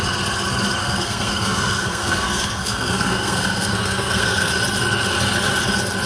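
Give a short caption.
Long-wand propane torch burning steadily as its flame is played onto charcoal briquettes in a smoker firebox to light them.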